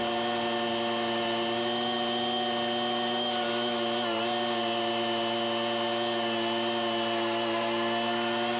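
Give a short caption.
Lawn mower engine running steadily at full throttle while cutting grass.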